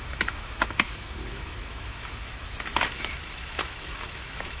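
Mountain bike rolling along, with a steady low wind rumble on the microphone and a handful of sharp, irregular clicks and rattles from the bike.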